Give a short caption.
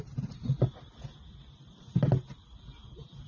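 Plastic clicks and knocks from the housing of a small rechargeable desk fan being handled and its head tilted on its stand.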